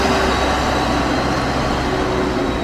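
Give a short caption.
Baoding wheel excavator's diesel engine running as the machine is driven.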